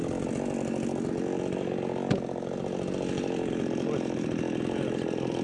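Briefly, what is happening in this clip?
A chainsaw engine running steadily without cutting.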